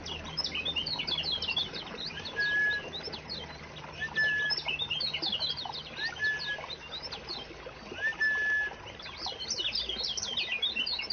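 Kecial kuning (Lombok yellow white-eyes) calling busily: bursts of rapid, high chattering twitters, with a short clear whistled note repeated every couple of seconds.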